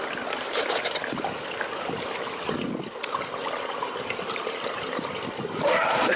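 Swimming-pool water lapping and trickling, then a loud splash about six seconds in as a swimmer bursts up out of the water, followed by a person's quick rhythmic laughter.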